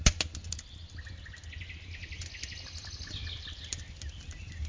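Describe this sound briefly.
Wood campfire crackling with scattered sharp pops.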